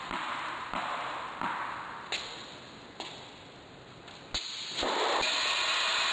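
Tennis balls bouncing on an indoor court and struck by a racket: a series of sharp knocks at uneven intervals, with a steady hiss coming in about four and a half seconds in.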